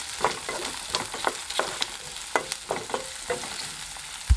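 Chopped onions sizzling in hot oil in a kadai while a spatula stirs them, scraping and clicking against the pan. There is a dull thump about four and a half seconds in.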